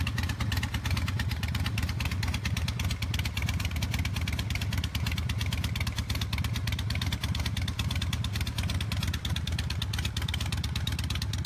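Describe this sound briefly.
Custom Harley-Davidson chopper's V-twin engine idling steadily through chrome drag pipes.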